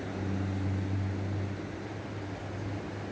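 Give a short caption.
Steady rushing noise of a river.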